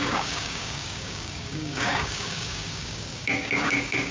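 Food sizzling in a wok as it is stir-fried, with sweeping strokes of the spatula. Near the end come four quick, sharp metal clinks with a short ring, a utensil striking the wok.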